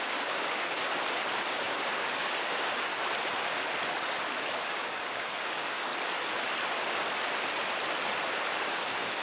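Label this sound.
river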